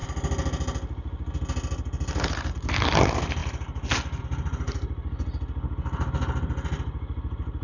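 Engine of the vehicle working the seed spreader, running steadily with an even pulsing beat, and a couple of short knocks or clatters about three seconds in.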